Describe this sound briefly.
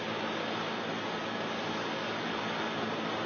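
Steady rushing engine-and-rotor noise of a news helicopter with a low hum under it, heard through an open microphone.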